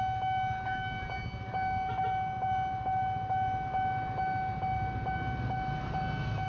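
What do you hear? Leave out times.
Level-crossing warning alarm sounding one steady, unbroken high tone over a low engine rumble.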